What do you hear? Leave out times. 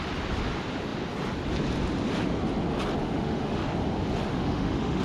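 Rough Black Sea surf in a storm, breaking and washing up over a pebble beach in a steady rush.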